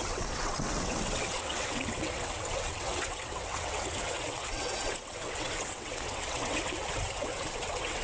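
Icy lake water sloshing and trickling in a hole in the ice, with broken ice pieces knocking and crackling as people float in the water.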